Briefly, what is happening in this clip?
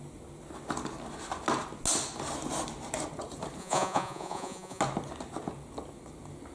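Small metal tool scraping and levering at the plastic clip tabs of a Bruder toy telehandler's chassis, with about half a dozen sharp plastic clicks as the tabs are pushed back and released.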